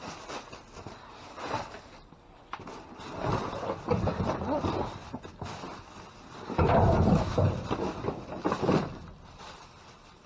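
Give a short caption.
Rummaging through a dumpster: irregular rustling of bags and packaging and knocks of items being shifted, in two spells.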